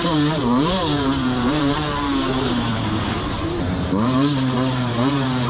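Dirt bike engine revving up and down repeatedly as the throttle is worked, its pitch rising and falling several times a second. It holds steadier for a couple of seconds mid-way, then rises and falls quickly again near the end.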